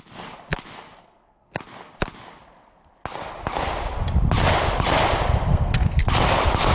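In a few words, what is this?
pistol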